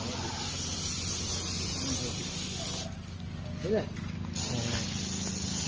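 Compressed-air spray gun hissing steadily as PU polish is sprayed onto wooden furniture; the trigger is let off for about a second and a half midway, then the spraying starts again. A steady low hum runs underneath.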